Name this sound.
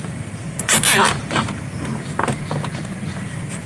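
cable tie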